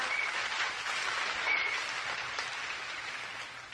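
Concert audience applauding, slowly dying away near the end, with a few brief high tones over it.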